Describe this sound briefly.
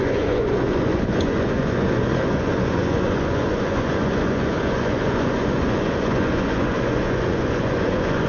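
Steady rush of wind and road noise from a vehicle travelling along a road, loud on the microphone and unbroken throughout.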